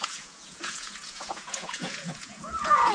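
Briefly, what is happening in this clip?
Goat bleating.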